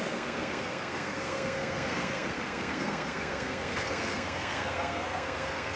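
Steady machine noise, an even rush with a faint steady whine and a low hum underneath.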